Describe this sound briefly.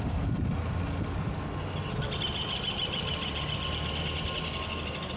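GT22 diesel-electric locomotive hauling a passenger train as it approaches.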